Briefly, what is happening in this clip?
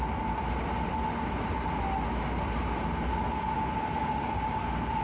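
Hankyu 9000 series electric train with Toshiba IGBT drive, running at speed and heard from inside the car: a steady rumble of wheels and running gear, with a high whine holding near one pitch throughout.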